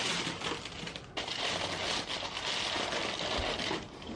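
Tissue paper rustling and crinkling as it is pulled out of a shoebox, in two long surges, dying down near the end.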